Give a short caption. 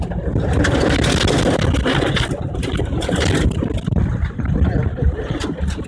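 Cabin noise of a Subaru 4x4 driving fast along a wet gravel and mud track: engine running under steady load, tyres splashing through mud and crunching over gravel, with many knocks of stones and muddy spray hitting the car.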